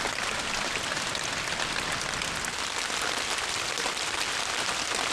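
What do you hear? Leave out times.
Steady rain falling on leaves and ground, a dense patter of many small drops.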